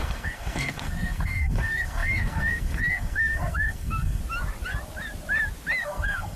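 Coyote yipping: a fast run of short, high, arched yips, about three a second, starting a second or two in. Low wind rumble on the microphone underneath.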